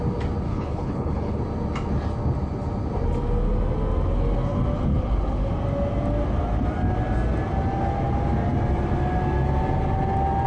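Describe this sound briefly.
Adtranz GT6N tram's electric traction drive whining over a low running rumble.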